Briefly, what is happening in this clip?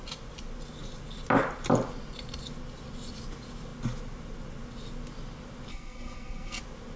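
Carving knife paring basswood in short, irregular strokes, each cut a small crisp snick.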